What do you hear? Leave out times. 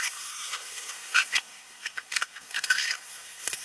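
Handling noises from a plastic model kit: scattered clicks, taps and short crinkly rustles as small plastic parts are picked over by hand, with a few brief squeaks.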